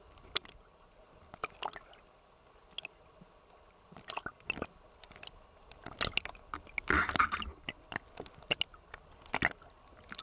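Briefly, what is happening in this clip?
Water heard from just below the surface: irregular sloshing and gurgling as a snorkeler strokes and paddles through it, with scattered sharp splashes and a few low rumbling surges.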